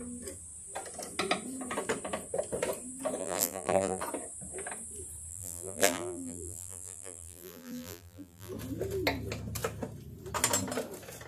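A dove cooing over and over in low, arching calls, with sharp clicks and knocks of metal parts being handled in between.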